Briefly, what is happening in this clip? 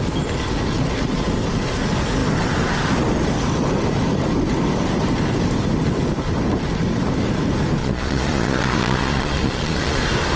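Steady wind rush on a GoPro's microphone while riding a road bicycle, a constant low rumble with no break.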